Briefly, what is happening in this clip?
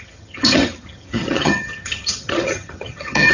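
People eating at a table: chewing and mouth noises, with occasional clinks of spoons and chopsticks against bowls, coming and going irregularly.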